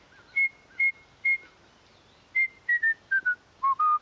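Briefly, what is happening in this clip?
A person whistling a tune of short clear notes in duet with a wild bird: two whistled phrases, each ending in a run of notes sliding downward.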